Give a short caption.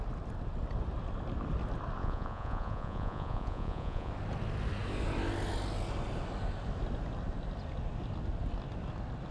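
Steady wind buffeting on the microphone of a camera carried on a moving road bicycle.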